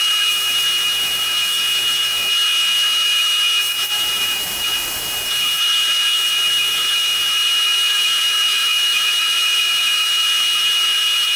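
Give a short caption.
Wood lathe running with a steady high whine, turning a small spalted maple piece.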